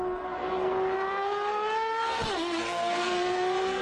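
Ferrari FXX K Evo's 6.3-litre V12 accelerating hard, its note rising steadily. About halfway through the pitch drops sharply with a crack as the gearbox upshifts, and the engine then pulls up again.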